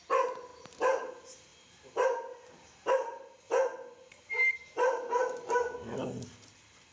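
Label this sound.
dog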